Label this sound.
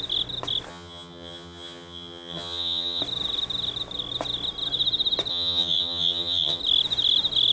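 cricket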